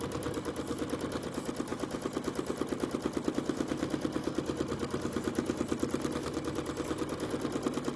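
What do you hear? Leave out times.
Janome Skyline S9 sewing machine running fast for free-motion thread painting: a rapid, even chatter of needle strokes through the quilt layers.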